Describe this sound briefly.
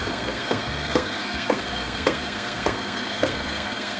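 Sunbeam stand mixer running at high speed, its beaters working a heavy bread dough in a steel bowl.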